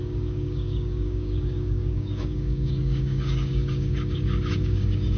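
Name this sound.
hum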